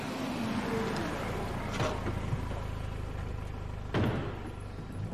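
A car running with a steady rush of road noise and a low hum, broken by two sharp knocks a couple of seconds apart, the second one louder.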